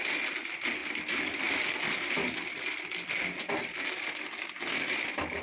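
Clear plastic packaging bag crinkling and crackling as hands twist and pull it open, an unbroken run of small irregular crackles.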